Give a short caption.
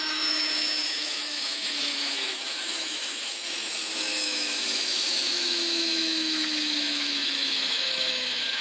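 Radio-controlled scale Hughes 500 helicopter's motor and rotor whining steadily at a high pitch.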